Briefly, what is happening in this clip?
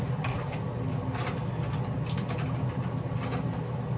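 A few small clicks and knocks of makeup items being handled on a counter.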